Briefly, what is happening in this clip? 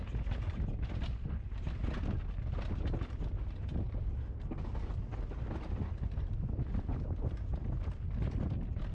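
Wind buffeting a GoPro's microphone during a fast mountain-bike descent, a continuous heavy rumble, with tyres running over loose dirt and the bike clattering over roots and bumps in many quick knocks.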